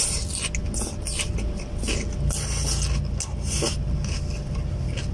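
Chewing a mouthful of fresh salad vegetables, with scattered soft crunches and scratchy clicks.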